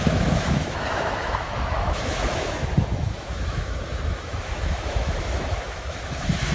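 Small waves lapping and breaking on a sandy shore, with wind buffeting the microphone, heaviest at the start and again near the end.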